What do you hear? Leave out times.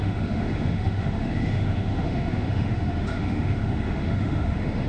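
Steady low drone of a bus's diesel engine and road noise heard from inside the passenger cabin while crawling in heavy traffic.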